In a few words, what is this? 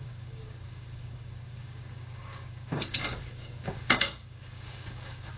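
handling noise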